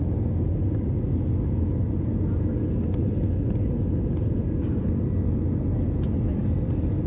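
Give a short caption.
Steady cabin drone of an Airbus A321-211 in cruise, heard inside the cabin at a window seat.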